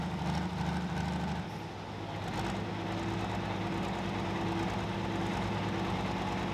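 John Deere pro stock pulling tractor's engine running at low, steady revs while hooked to the sled, the tractor creeping forward, with a shift in engine tone about one and a half seconds in.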